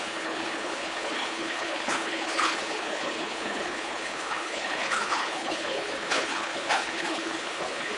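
Steady whirring of an electric pedestal fan with a low hum, broken by a few brief clicks and knocks.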